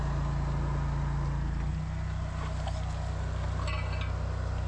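Engine of a high-pressure drain jetter running steadily under load while jetting a pipe; its note drops slightly about two seconds in.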